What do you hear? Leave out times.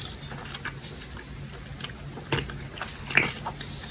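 Close-miked eating sounds of a man chewing stir-fried noodles with vegetables: soft, scattered wet mouth clicks and smacks.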